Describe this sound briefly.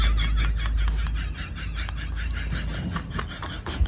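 A kitten's claws scrabbling and tapping on a front-loading washing machine's door rim and drum as it climbs in: a fast run of small scratchy clicks.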